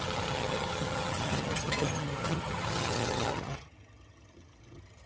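Diesel farm tractor engine running loud as the tractor climbs out of a flooded paddy field, with a few sharp knocks, then dropping away abruptly to a faint background a little under three and a half seconds in.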